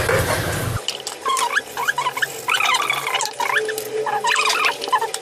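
Short high squeaks and chirps, repeated irregularly, mixed with light clicks and knocks as plastic spice jars, lids and a funnel are handled on a countertop.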